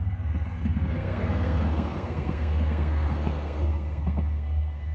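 Arriva LINT 41 diesel multiple unit passing over a level crossing: a heavy rumble and rush of engine and wheels that swells about a second in and eases off toward the end, with a couple of wheel clicks near the end. The crossing's warning bells ring steadily throughout.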